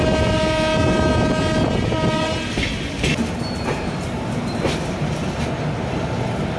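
Locomotive horn sounding one long blast of about two seconds, then a short second blast, over the steady rumble and clickety-clack of a moving train's wheels on the rails. A few sharp knocks from rail joints follow later, heard from the open doorway of the moving coach.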